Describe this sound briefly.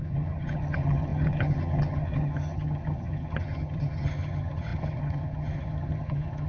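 Wind buffeting and rolling rumble on a bike-mounted action camera as a cyclocross bike rides over grass and dirt.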